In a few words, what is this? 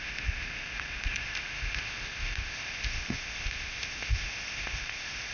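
footsteps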